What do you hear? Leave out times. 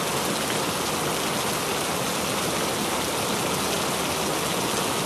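Steady rain falling on leaves: an even hiss with scattered ticks of single drops.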